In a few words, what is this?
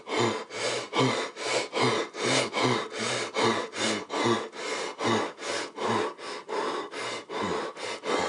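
breathing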